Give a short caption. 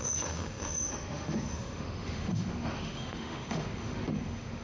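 City bus heard from inside: the engine's steady low rumble with several short knocks and rattles from the body.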